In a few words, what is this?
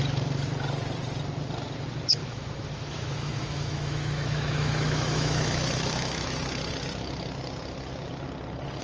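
vehicle engine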